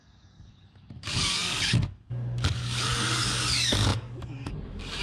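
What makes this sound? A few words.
impact driver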